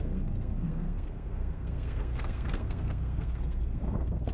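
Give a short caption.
A boat's engine running steadily at low speed, with wind buffeting the microphone.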